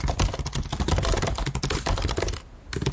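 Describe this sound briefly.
Typing on a computer keyboard.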